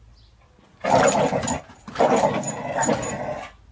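A dog vocalising in two bouts, the first about a second in and a longer one starting about two seconds in, with a Kong rubber toy held in its mouth.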